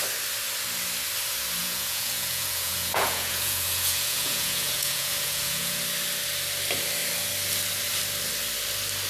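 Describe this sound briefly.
Ground beef with chopped onion and garlic sizzling in a frying pan while it browns, with scattered sharp knocks of a wooden spoon stirring against the pan.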